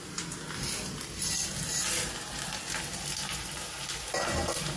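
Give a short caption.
Tempering spices frying in hot oil in a small kadai: mustard seeds, urad dal, chana dal and cumin sizzling with garlic and dried red chillies, a steady crackle scattered with sharp pops.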